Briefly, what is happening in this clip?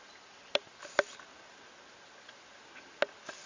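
A tabby cat chewing a freshly caught mouse.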